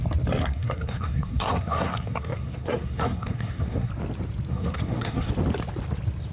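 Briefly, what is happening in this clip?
Wet squelching and slapping of feet and hands working in thick swamp mud among dead branches.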